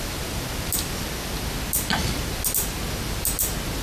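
About six light, sharp clicks from a computer's mouse buttons and keys, two of them in quick pairs, over faint room hiss.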